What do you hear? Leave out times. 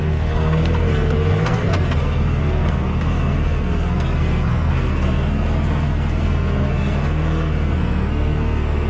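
Three-cylinder side-by-side UTV engine running at low revs, its pitch rising and falling over and over as the throttle is worked crawling over rocks.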